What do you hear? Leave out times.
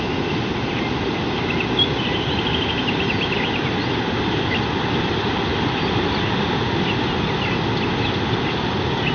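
Outdoor bush ambience: small birds chirping and giving short quick trills over a steady background hiss.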